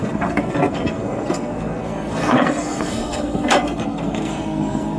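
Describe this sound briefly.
JCB 3DX backhoe loader's diesel engine running steadily under load as it works its hydraulic arm, with several sharp thuds and clatters of soil clods dropping from the bucket into a steel tractor trolley.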